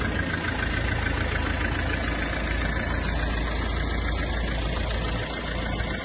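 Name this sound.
boat engine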